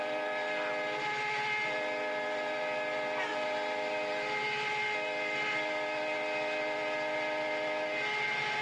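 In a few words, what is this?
train horn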